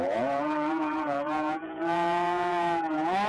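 Husqvarna 562 XP two-stroke chainsaw cutting through a log at full throttle. Its pitch dips as the chain bites, holds steady under load, then revs sharply higher near the end and drops suddenly.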